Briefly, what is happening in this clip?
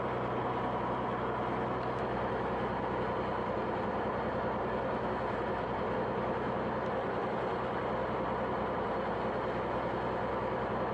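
Fishing boat's inboard marine diesel engine running steadily under way, a constant even drone.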